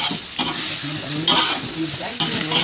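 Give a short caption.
Fish pieces in spice sauce frying in a metal wok with a steady sizzle. A spatula stirs them, scraping and knocking against the wok at irregular moments.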